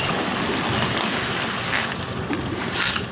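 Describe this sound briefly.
Water splashing and churning as a boat trailer is backed down a ramp into shallow water, with a few short high chirps over it.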